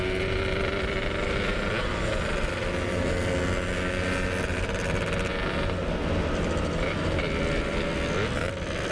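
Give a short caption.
Motorcycle engines running on the road in a group ride of two-stroke bikes: the engine pitch rises and falls as the riders rev and shift.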